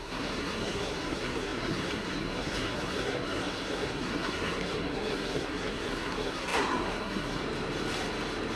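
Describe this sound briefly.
McLanahan sand separator and a long-idle belt conveyor, its rollers freshly greased, running steadily under a light load of wet sand, with a continuous rattle and hum.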